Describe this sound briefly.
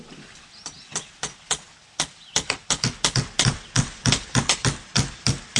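Hammer striking a wooden plank door.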